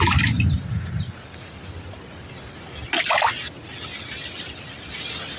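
Water splashing as a fish strikes at the bait by the fishing float, a churning splash that dies away over about two seconds. A second, shorter splash comes about halfway through.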